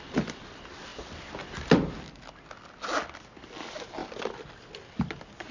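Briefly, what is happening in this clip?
Bedding and clothing rustling, with scattered soft footsteps and thumps as people move about and get into a bed.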